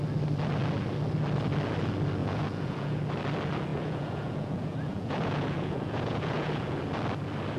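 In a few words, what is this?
gunfire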